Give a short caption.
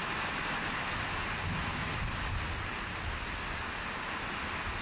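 Thunderstorm.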